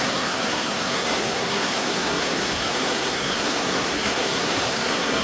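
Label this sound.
rain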